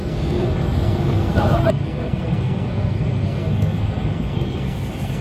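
Outdoor background noise: a steady low rumble like passing road traffic, with faint voices in the background.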